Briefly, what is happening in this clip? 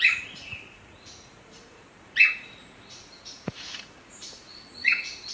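Atlantic Forest birdsong.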